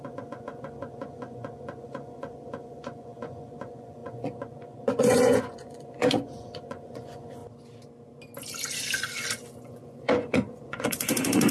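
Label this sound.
water tap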